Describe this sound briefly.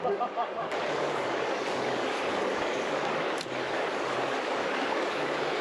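Fast river current rushing and splashing past, a steady noise of moving water.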